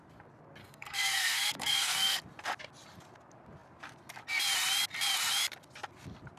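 Cordless drill with a stepped pocket-hole bit boring pocket holes through half-inch plywood in a Kreg jig. It runs in short whining bursts of about half a second, two bursts close together, three times, with light clicks of the clamp and boards being handled in between.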